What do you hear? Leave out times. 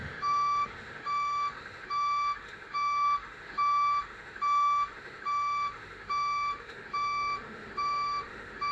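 Tata multi-axle lorry manoeuvring.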